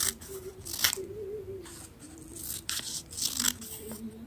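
Scissors snipping through a sheet of graph-paper pattern paper, cutting out a pattern piece: about four short, crisp cuts at uneven intervals.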